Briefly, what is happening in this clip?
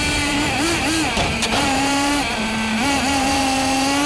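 Small nitro engine of a Bycmo RC car heard from a camera mounted on the car, revving up repeatedly as it accelerates and dropping back off the throttle, with short steady lower stretches in between.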